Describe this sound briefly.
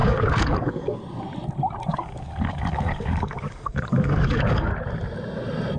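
Scuba regulator breathing heard through an underwater camera housing.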